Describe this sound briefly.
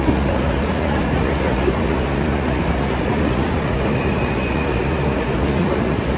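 Steady, indistinct background noise of an airport terminal entrance: a continuous low rumble with faint, unclear voices mixed in.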